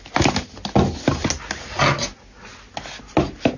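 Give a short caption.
Clear plastic shrink wrap crinkling and tearing as it is peeled off a cardboard box.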